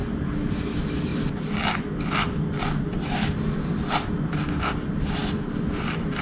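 Dry panko breadcrumbs crunching and rustling in a ceramic bowl as hands press a fish fillet into them to bread it: a faint, irregular series of short crisp scrunches over a low steady hum.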